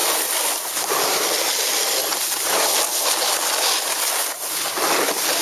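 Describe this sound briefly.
Snowboard sliding and turning over packed snow.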